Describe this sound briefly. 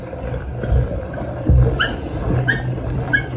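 Hand-cranked metal meat grinder turning and forcing chocolate through its plate: repeated short, high squeaks from the turning crank and auger, with scattered clicks and knocks.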